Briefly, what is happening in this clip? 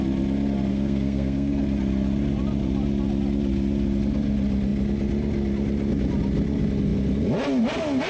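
Sport motorcycle engine idling steadily.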